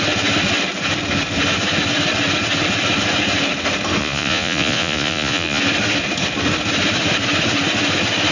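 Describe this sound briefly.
Four-cylinder Gardner stationary engine running steadily.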